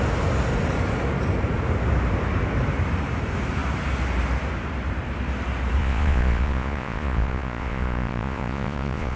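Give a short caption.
Steady street-traffic rumble of passing road vehicles.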